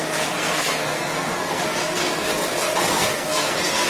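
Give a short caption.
Volvo high-reach demolition excavator running steadily with a low, even hum while it slews.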